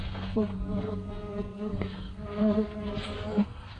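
A flying insect buzzing close to the microphone for about three seconds, a steady drone that wavers a little, with the rustle of a backpack being rummaged through.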